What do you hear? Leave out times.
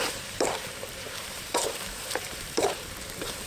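Chopped frog meat with chilies and garlic sizzling in a wok.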